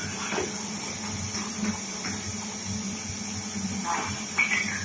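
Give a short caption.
Manual bottle washing and rinsing machine running: a steady hiss of water jets spraying inside the inverted glass milk bottles over the steady hum of the machine's pump motor, with a few brief sharp sounds.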